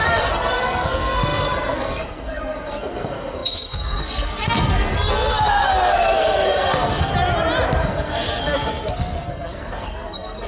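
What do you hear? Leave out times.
Indoor volleyball play in a large hall: players' voices calling out and chatting, with the ball being struck and bouncing on the hardwood floor.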